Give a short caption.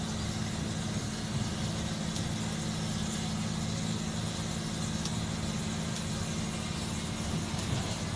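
Bus diesel engine running under load, heard from inside the cab.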